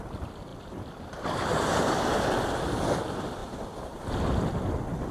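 Small waves breaking and washing up on a sandy beach, swelling louder about one and a half seconds in and again near the end, with wind buffeting the microphone.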